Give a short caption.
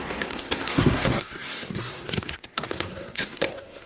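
Cardboard box being opened and unpacked by gloved hands: irregular rustling and scraping of cardboard, with repeated knocks and thuds as the boxed welder and its parts are handled and set down on the workbench.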